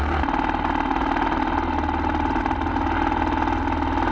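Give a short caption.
Motocross motorcycle engines running.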